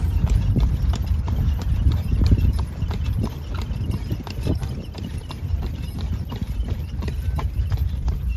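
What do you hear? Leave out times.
Hooves of a carriage horse clip-clopping at a steady walk on a paved road, with a low rumble underneath.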